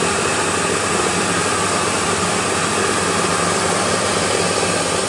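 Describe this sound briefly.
Small electric rice milling machine running as it mills rice, with the milled grain pouring from its outlet chute. It makes a steady, loud whirring hiss with a few faint steady tones in it.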